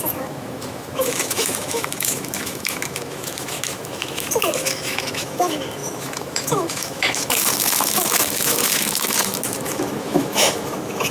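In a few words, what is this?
candy wrapper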